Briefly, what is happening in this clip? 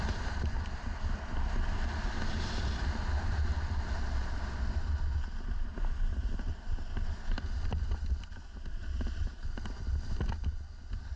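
Wind buffeting the camera microphone while snowboarding downhill, over a steady hiss of the board sliding and scraping across the snow.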